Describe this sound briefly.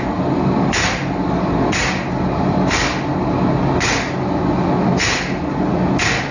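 Hand hammer striking hot round steel bar on an anvil, drawing out a taper.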